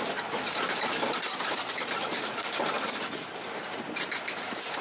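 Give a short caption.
Open carriage of a tourist mini road train rattling and creaking as it runs along a street: a dense, continuous clatter of small knocks over running noise.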